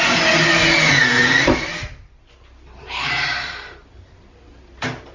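Cordless drill driving a screw through a shelf bracket into the wall, the motor's pitch sinking as the screw seats, then stopping abruptly about one and a half seconds in. A shorter run of the drill follows about two and a half seconds in, and a sharp click near the end.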